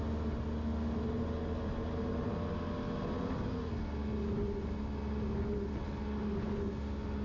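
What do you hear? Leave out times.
Bass boat's outboard motor running at speed with water and wind noise.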